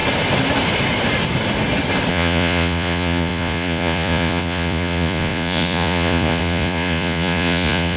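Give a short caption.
FS ETR 450 Pendolino electric tilting train passing close by.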